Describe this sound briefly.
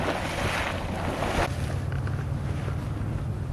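Boiling water churning and splashing in Mustard Spring's hot pool, with wind on the microphone.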